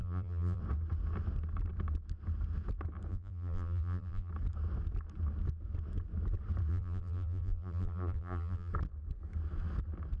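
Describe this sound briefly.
Wind buffeting a GoPro in its housing on a windsurf sail's mast while the board planes at speed: a loud, steady low rumble with a rushing water hiss from the board's spray and scattered small ticks.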